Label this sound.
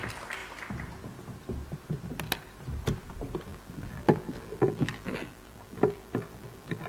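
applause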